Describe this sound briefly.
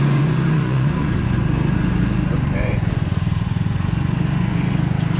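Helix 150 go-kart's 150cc four-stroke engine running as the kart is driven, its pitch rising and falling with the throttle.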